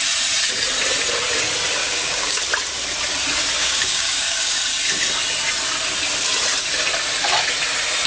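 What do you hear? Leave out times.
Kitchen tap running steadily into a stainless steel sink.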